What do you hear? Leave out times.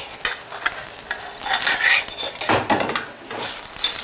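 Metal spatula scraping and clicking against a frying pan as a pancake is worked loose and turned, over a steady sizzle of frying.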